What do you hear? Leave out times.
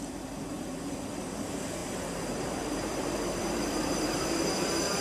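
South Western Railway Class 458 electric multiple unit passing close by along the platform, its traction motor whine climbing in pitch as it picks up speed, with thin high wheel squeal.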